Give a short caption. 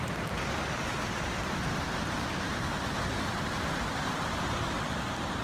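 Steady roar of heavy, rough surf breaking against rocky shore.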